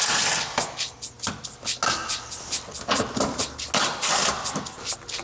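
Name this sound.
power driver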